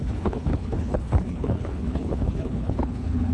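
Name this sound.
ferry engine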